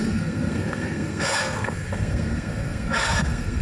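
A hiker breathing near the microphone: two audible breaths, about one and a half seconds in and again about three seconds in.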